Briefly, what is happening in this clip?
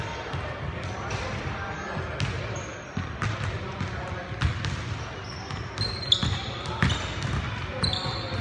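Indoor pickup basketball: a basketball bouncing on a hardwood gym floor with repeated sharp knocks, sneakers squeaking in short high chirps, and players' voices calling out, all echoing in a large gym.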